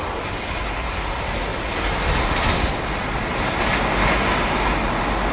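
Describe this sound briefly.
An Indian Railways train passing at speed.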